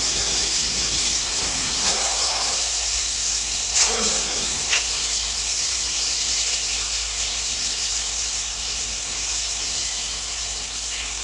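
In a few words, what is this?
compressed air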